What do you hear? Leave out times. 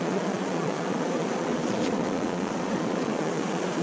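Steady rushing of a fast-flowing river, with three short, sharp blips on top.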